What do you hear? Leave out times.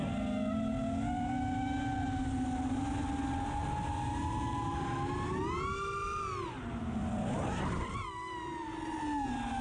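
FPV racing quadcopter's brushless motors and propellers whining, the pitch rising and falling with the throttle. The whine drops briefly a couple of times.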